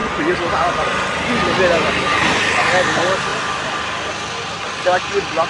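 A road vehicle passes, its engine and tyre noise swelling to a peak about halfway through and then fading. People are talking over it at the start and again near the end.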